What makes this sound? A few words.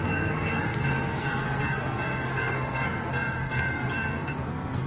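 freight train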